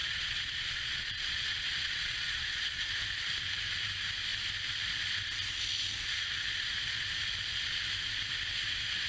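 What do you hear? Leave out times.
A motorcycle cruising at steady highway speed, heard from a camera mounted on the bike: a constant rush of wind and road noise over the engine's low, even running.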